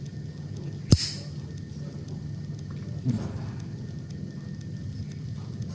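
A single sharp plastic click about a second in, as the GoPro Hero 6's side door over the battery and microSD slot is snapped shut, then softer handling noise of the camera in the hands a little after three seconds, over a faint steady low hum.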